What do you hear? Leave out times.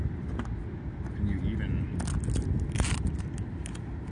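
A paper sticker being scraped and torn off a metal utility box by hand.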